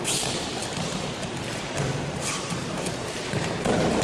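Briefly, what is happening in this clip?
Aikido partners landing on a tatami-style mat.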